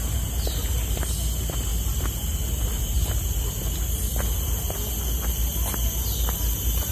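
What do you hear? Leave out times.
Steady high-pitched insect drone at several pitches throughout, with light footsteps on the trail ticking at irregular intervals and a continuous low rumble underneath.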